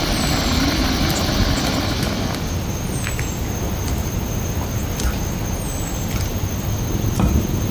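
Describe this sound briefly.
Cleaver chopping raw shrimp on a wooden chopping block.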